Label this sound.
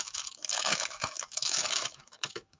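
cellophane wrapper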